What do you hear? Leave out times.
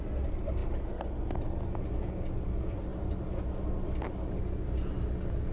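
Heavy truck's diesel engine running steadily, heard from inside the cab as it rolls slowly, with a few light clicks.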